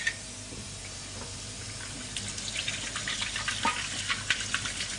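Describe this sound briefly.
A few light plastic clicks as a computer mouse housing is handled.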